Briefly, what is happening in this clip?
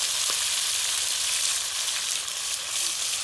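Masala-coated chicken pieces frying in hot oil in an iron kadai: a steady sizzling hiss flecked with small crackles and pops.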